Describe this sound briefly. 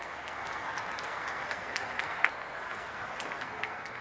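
Audience applauding.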